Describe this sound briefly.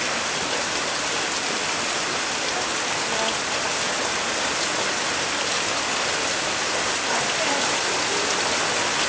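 Heavy rain falling steadily on corrugated metal roofing, an even rushing patter with no letup.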